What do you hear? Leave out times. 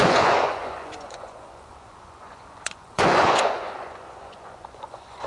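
Gunshots at an outdoor range.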